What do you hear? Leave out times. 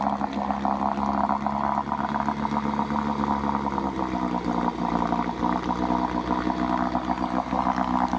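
1970s Chrysler 5 hp two-stroke outboard motor running in a test bucket of water.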